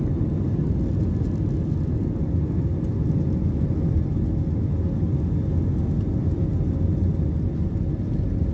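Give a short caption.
Airliner cabin noise heard from a seat beside the wing: a steady low rumble of the jet engines and airflow, with a faint even hum running through it.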